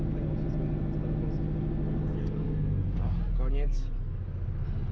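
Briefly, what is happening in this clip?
Tractor engine running steadily, heard from inside the cab.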